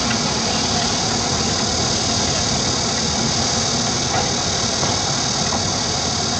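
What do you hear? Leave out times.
Chinese C2 0-8-0 narrow-gauge steam locomotive standing in steam, with a steady hiss of steam escaping around its cylinders.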